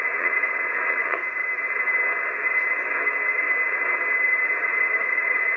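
HF transceiver receiving an empty channel on 6516 kHz: steady static hiss through the receiver, with a steady high-pitched whistle running through it, as no station answers the call.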